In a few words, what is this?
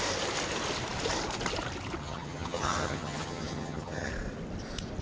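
water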